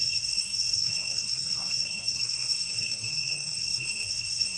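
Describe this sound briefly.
Steady, loud, high-pitched drone of a forest insect chorus, unbroken throughout.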